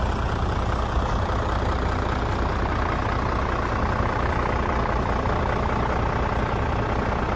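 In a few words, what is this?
truck engine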